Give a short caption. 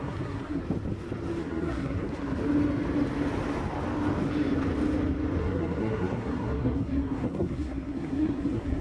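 A 1904 ASEA-built SSB A2 tram running along the rails: wheels rumbling with a steady motor hum, a few sharp clicks.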